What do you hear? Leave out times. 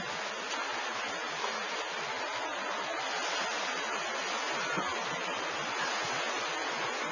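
Wave pool surf washing over the shallow beach entry: a steady rush of water noise.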